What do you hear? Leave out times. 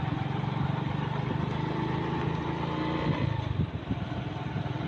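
Motorbike engine running steadily while riding along a road.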